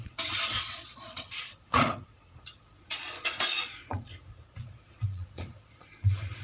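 A metal utensil scraping and clinking against an iron tawa in several short bursts, the loudest about three and a half seconds in.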